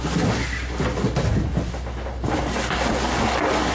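Light handling noises: scattered small clicks, taps and rustles.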